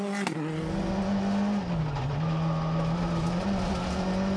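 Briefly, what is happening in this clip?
Skoda Fabia rally car's turbocharged four-cylinder engine at high revs, heard from inside the cockpit, its pitch dipping briefly at each gear change.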